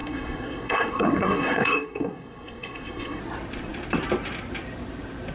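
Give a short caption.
Ceramic bowls and a plate clinking and tapping as fish fillets are dipped in egg wash and pressed into breading by hand.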